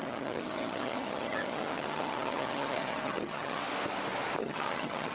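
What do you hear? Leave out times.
Motorboat engine running steadily under way, with water rushing past the hull and wind buffeting the microphone.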